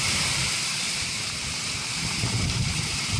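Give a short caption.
Rough sea surging and breaking against rocks in a continuous hiss, with gusting wind buffeting the microphone in a heavy low rumble that swells and dips.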